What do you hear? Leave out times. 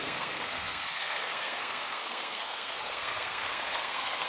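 Small mountain waterfall rushing and splashing down a cascade of mossy rocks.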